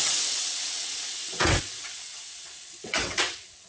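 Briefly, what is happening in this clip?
Shop air compressor running steadily with a fast pulse.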